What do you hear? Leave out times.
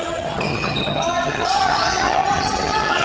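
Basketball game in a large sports hall: a ball bouncing on the hardwood floor, sneakers squeaking, and players and spectators calling out.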